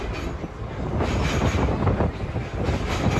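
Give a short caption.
1947 Melbourne tram rolling along steel rails, heard from inside the car: a loud, steady rumble of wheels and running gear with repeated clacks over the rail joints.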